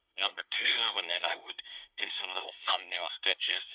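Continuous speech over a telephone line: a caller talking in short phrases, the voice thin and cut off at the top as phone audio is.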